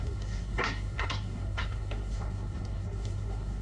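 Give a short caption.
A deck of tarot cards being shuffled by hand.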